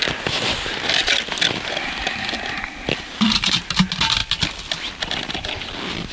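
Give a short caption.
Hands setting a plastic winter tip-up over an ice hole.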